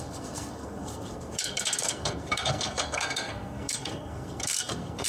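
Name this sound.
ratchet wrench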